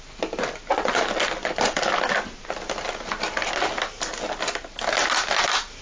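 Clear plastic blister packaging crinkling and crackling as it is handled, with a run of sharper clicks near the end.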